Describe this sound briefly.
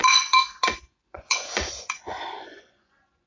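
Close-miked chewing of a mouthful of rice and goat-meat curry eaten by hand, in many short wet mouth noises.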